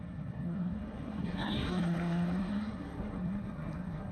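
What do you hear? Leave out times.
Mercedes-AMG G63's biturbo V8 heard from inside the cabin.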